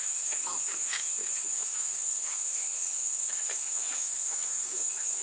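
Steady, high-pitched chorus of insects trilling, with faint scattered clicks and rustles underneath.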